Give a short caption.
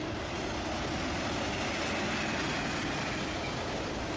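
Autorack freight cars rolling past on the rails: steady wheel-on-rail noise with faint squealing tones from the wheels.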